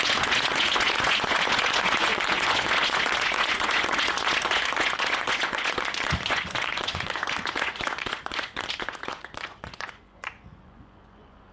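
Audience applauding: dense, loud clapping that thins into scattered claps and dies away about nine and a half seconds in.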